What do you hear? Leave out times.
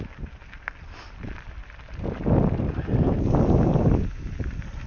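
Mountain bike rolling downhill on a dirt track: a steady low tyre rumble and wind on the microphone, with scattered clicks and rattles.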